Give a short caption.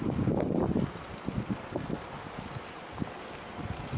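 Wind buffeting the microphone outdoors.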